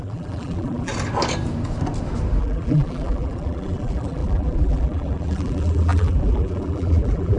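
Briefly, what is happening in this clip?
A steady low rumble, with a few sharp knocks and clicks of boards and tools being handled.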